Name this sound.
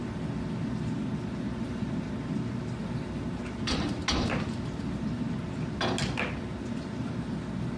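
dog claws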